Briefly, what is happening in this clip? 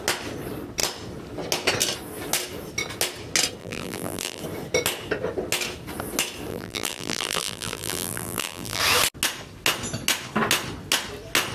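Hammer blows on a steel cleaver blade, cut from a tractor disc, lying on a post anvil: sharp metal-on-metal strikes.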